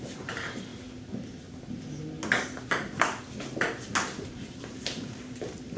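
Table tennis rally: the celluloid ball clicks sharply off the paddles and the table, a quick run of hits about three a second that starts about two seconds in.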